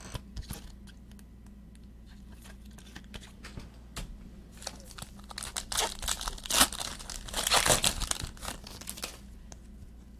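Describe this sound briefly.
Trading-card pack wrapper torn open and crinkled, with light clicks of cards being handled.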